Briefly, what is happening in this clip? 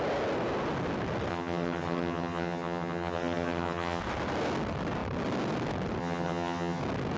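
Freefall wind rushing over a body-mounted camera's microphone: a loud, steady rush of wind noise.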